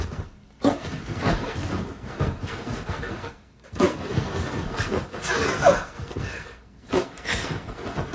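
A dog playing rough with a blanket: panting and short mouth noises as it bites and shakes the fabric, with the blanket rustling.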